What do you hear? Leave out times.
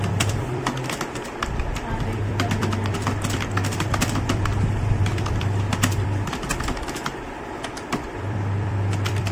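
Keystrokes on a computer keyboard, typed fast and continuously.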